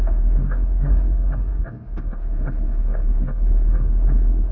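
Lorry engine running at low speed, heard inside the truck cab, with the turn-signal indicator ticking about twice a second. The engine sound dips briefly about two seconds in.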